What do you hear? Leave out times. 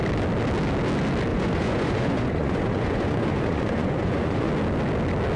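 Loud, steady wind roar on a helmet camera's open-backed microphone as a motorcycle rides at motorway speed, covering the engine.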